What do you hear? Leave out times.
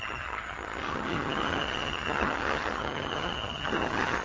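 An elephant wading through a shallow river, water sloshing and splashing around its legs. A short high trill repeats several times in the background.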